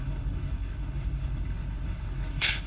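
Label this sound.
torque wrench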